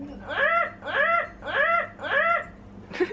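Dog whining in four short rising-and-falling cries, about two a second, followed by a few sharp clicks near the end.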